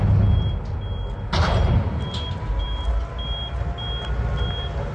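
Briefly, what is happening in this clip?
Diesel earthmoving machines running at a construction site, with two reversing alarms beeping at different pitches.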